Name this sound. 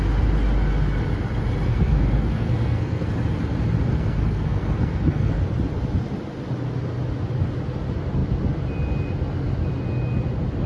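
crushing plant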